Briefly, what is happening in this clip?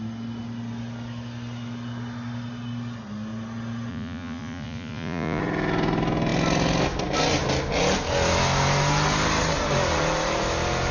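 A steady hum with two brief dips.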